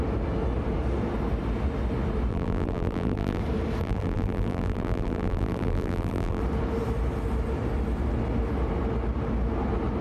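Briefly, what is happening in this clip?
Hankyu 1000 series electric train pulling out of the platform and running close past.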